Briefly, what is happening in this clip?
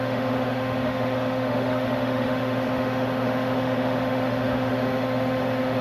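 Steady electric-motor hum over a faint hiss, such as a kitchen appliance or fan gives, broken by three light clicks.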